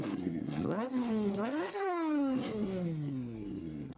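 Benelli 600 GT's inline-four engine revved through an IXIL aftermarket exhaust. The pitch climbs and drops back in a quick blip, then climbs again and winds down slowly, stopping abruptly near the end.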